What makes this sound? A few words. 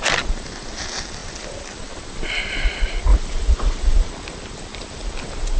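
match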